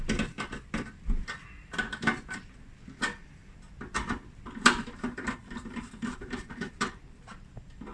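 Hand screwdriver turning small machine screws into a metal amplifier screening can: irregular small clicks and scrapes of the tip in the screw heads, with one sharper click about five seconds in.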